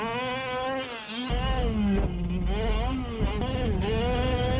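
Two-stroke petrol engine of a large-scale Losi 5IVE-T 2.0 RC truck, revving up and easing off again and again under the throttle as the truck is driven. A heavy low rumble joins about one and a half seconds in.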